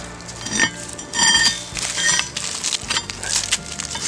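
A few short crunches in dry leaf litter, each with a light ringing clink, like old iron rods being knocked or stepped near.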